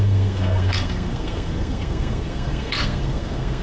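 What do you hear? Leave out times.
A person chewing a mouthful of burger and taking another bite.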